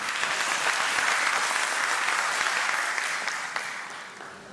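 Audience applauding, many hands clapping together; the clapping dies away near the end.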